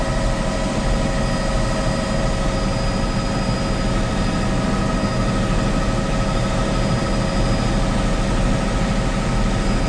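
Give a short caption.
Helicopter engine and rotor noise heard from inside the cabin in steady flight: a loud, unchanging low hum with several steady whining tones above it.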